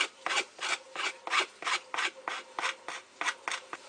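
Hand file rasping back and forth along the freshly cut wooden edge of a skateboard deck, deburring it, in quick even strokes of about three a second that stop about four seconds in.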